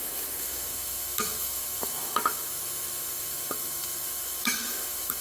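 Sharp metal clicks and taps, about seven of them and two louder than the rest: a screwdriver and a steel snap ring knocking against the bearing housing of a John Deere lawn-tractor mower-deck spindle as the ring is worked into its groove.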